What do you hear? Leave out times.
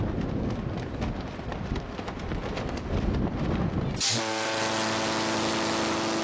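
Wind buffeting the microphone on a cruise ship's open deck.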